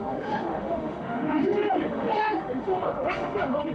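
Chatter of several people talking at once in a crowd, softer than a lead voice.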